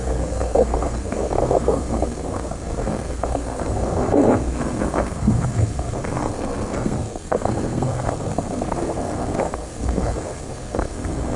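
Footsteps walking along a grassy woodland track: scattered soft crunches and clicks at an uneven pace, over a steady hiss and a low hum from an old home-video recording.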